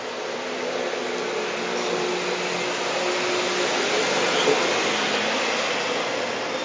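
Steady mechanical rushing noise with a faint low hum, growing a little louder through the middle and easing off near the end.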